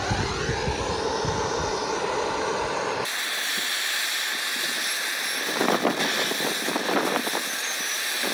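Gas blowtorch flame hissing steadily, playing on a small heap of TCCA and aluminium powder that does not ignite. For about the first three seconds there is a rougher, lower rumble, which then cuts abruptly to a brighter, even hiss with a few short swells.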